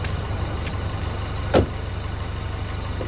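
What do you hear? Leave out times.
A car engine running at low speed as the car comes along the street.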